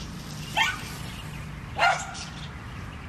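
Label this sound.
dog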